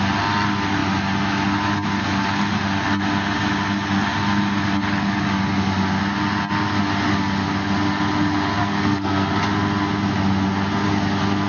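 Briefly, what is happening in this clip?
Diesel engines of silage machinery (John Deere tractors and a forage harvester) running steadily, with several steady engine tones and a higher whine throughout.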